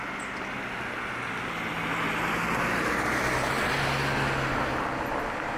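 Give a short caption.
A motor vehicle passing.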